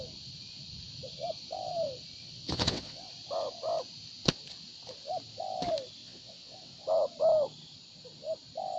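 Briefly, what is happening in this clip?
Spotted doves cooing over and over in quick runs of short, arched coos, the calls of birds sparring. A steady high hiss runs underneath.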